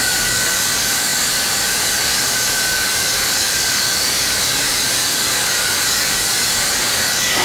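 Electric power saw running at full speed and cutting through a thick, hard oak plank, trimming off a split end; a loud, steady whine over dense sawing noise that winds down with a falling pitch near the end.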